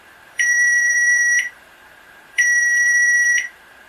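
KitchenAid KCM08OB coffee maker beeping to signal that brewing is finished: two long, steady, high-pitched beeps of about a second each, about two seconds apart.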